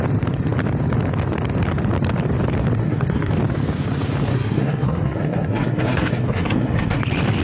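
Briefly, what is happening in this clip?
Steady wind rush buffeting the microphone of a moving motorcycle, with the low noise of the bike and its tyres on the road underneath.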